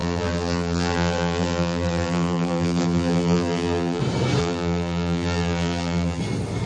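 Jet engines of an Airbus A320 airliner climbing past, a loud, steady rumbling noise that swells slightly toward the middle.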